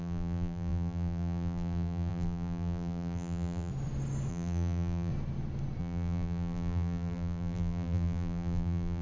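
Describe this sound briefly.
A Mitsubishi Fuso truck's diesel engine running steadily, heard from inside the cab as the truck drives along, a constant low drone.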